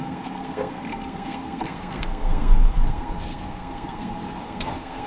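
Marker tip scratching and tapping on a steel plate through the mounting holes of a hydraulic handbrake, with light clicks from the handbrake being handled. About two seconds in, a low rumble swells and fades as the handbrake is shifted on the plate.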